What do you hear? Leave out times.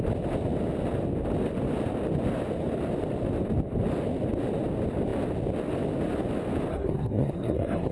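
Heavy wind buffeting on a rider-mounted camera's microphone at a gallop, a steady low rumble. Faint hoofbeats of the galloping racehorse on the dirt track sound under it.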